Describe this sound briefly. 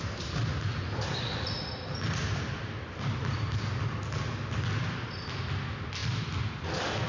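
Basketball game on a gym court: a ball bouncing on the hardwood amid repeated knocks, with a few short high squeaks of sneakers.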